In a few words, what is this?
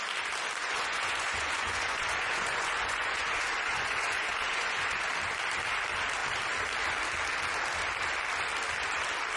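applause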